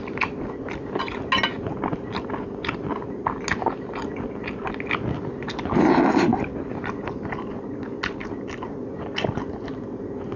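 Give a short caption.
Close-miked chewing and biting of crisp garlic toast, with many small crunches and wet mouth clicks.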